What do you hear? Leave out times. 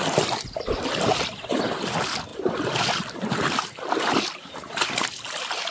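Footsteps wading through a shallow, stony stream, each step splashing and swishing the water at an uneven pace.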